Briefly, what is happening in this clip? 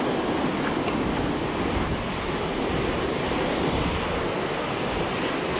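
Ocean surf breaking and washing on the beach, a steady rush, with wind buffeting the microphone.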